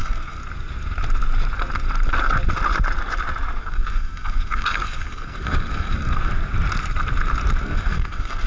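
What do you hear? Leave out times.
Mountain bike rolling fast down a rocky trail, its frame and parts rattling with many small knocks over stones, under heavy wind buffeting on the action camera's microphone.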